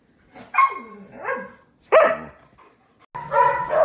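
Siberian husky vocalizing in short calls, two falling yips followed about two seconds in by a loud, sharp bark.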